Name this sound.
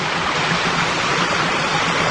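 stream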